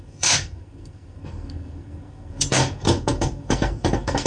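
Bearing puller freeing a pressed-on ball bearing and pinion gear from a Makita groove cutter's armature shaft. There is one sharp crack about half a second in as the part breaks free, then from about halfway a quick run of about ten metal clicks and clinks as the puller and loosened parts are handled.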